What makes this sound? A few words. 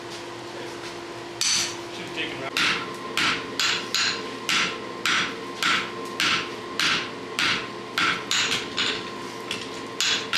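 hammer on anvil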